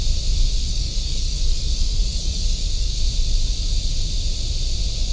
Jianguo 9th Vil., Dayuan Dist. - take off
Cicadas and Birds sound, Near the airport runway, take off